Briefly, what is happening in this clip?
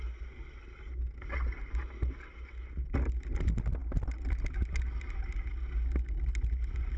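Riding noise from a camera mounted on a cyclocross bike going over a dirt course: a steady low rumble of wind and vibration on the microphone.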